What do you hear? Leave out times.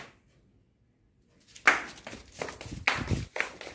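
Irregular scuffling and rustling from a golden retriever puppy playing with an object it has grabbed: a few separate bursts.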